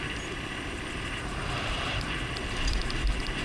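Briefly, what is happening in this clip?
Wind rushing over the microphone of a camera on a bicycle riding fast down a paved road, with the tyres rumbling on the asphalt.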